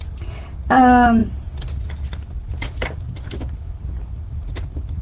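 Small plastic dice clicking against each other and the tabletop as they are picked out of a pile, a scattering of light separate clicks. A woman gives a short hummed "mm" about a second in.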